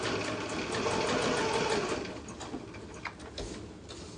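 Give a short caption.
Computerized sewing machine stitching a seam through pieced cotton fabric.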